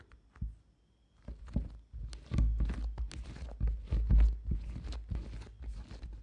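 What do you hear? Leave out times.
Bread dough being kneaded by hand on a silicone baking mat: irregular soft thumps and sticky tearing sounds as it is pushed, stretched and pressed down.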